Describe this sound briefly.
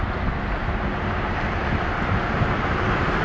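Departing medevac helicopter, a Maryland State Police AW139.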